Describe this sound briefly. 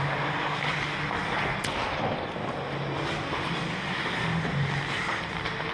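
Ice hockey skates scraping and carving on the ice close to the goal.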